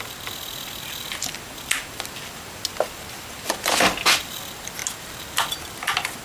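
Keys jangling, with a series of sharp clicks, as the ignition key is handled. There are about a dozen scattered clicks, the loudest about one and a half seconds in and a cluster near the middle, and no engine running.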